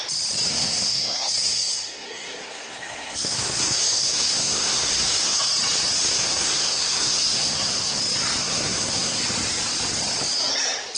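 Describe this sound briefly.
Corded electric demolition hammer with a wide chisel blade chipping up floor tile: a loud, steady hammering clatter with a high ringing tone.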